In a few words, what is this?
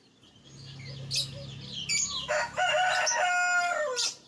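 rooster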